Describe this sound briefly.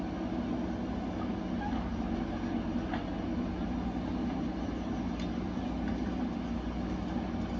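Backhoe loader diesel engines running steadily under digging work.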